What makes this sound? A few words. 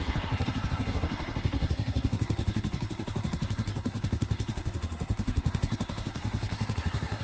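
motorcycle engine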